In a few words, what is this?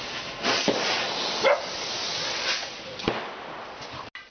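firework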